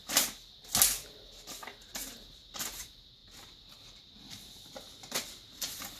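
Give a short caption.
Paper and a plastic bag rustling and crinkling in short, irregular bursts as a child handles paper cutout figures.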